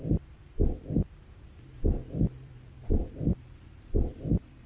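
Heartbeat sound: paired low lub-dub thumps, about one pair a second.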